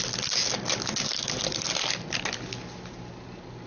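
Foil wrapper of a hockey trading-card pack crinkling and tearing as it is opened, for about two seconds. After that only faint handling of the cards.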